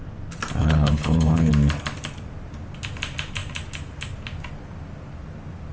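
Typing on a computer keyboard in two quick runs of keystrokes, with a pause of under a second between them. A short wordless voiced hum overlaps the first run.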